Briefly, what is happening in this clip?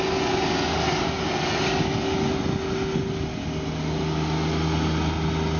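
Kubota D1105 three-cylinder diesel engine of a Jacobsen LF1880 fairway mower running steadily at working speed.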